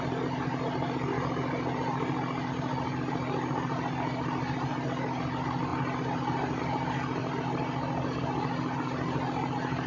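Diesel engine of a railway track-maintenance train running steadily, a low even drone that does not change.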